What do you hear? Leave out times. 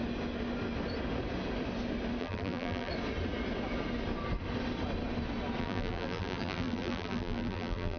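Freight cars of a long mixed train rolling steadily past: the continuous rumble and clatter of steel wheels on rail as open-top hoppers, tank cars and flatcars go by, with a faint steady tone under it. Wind noise on the microphone.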